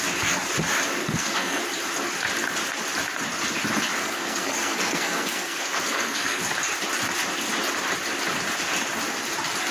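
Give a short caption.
Steady rain-like hiss with many small ticks and crackles scattered through it.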